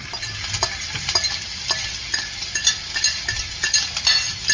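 Chopped green peppers and onions sizzling as they drop into hot oil in a frying pan, with irregular clicks and scrapes of a utensil pushing them off a plate.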